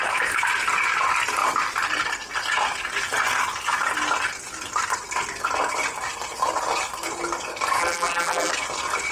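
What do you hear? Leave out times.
Chicken pieces deep-frying in hot oil in a wok.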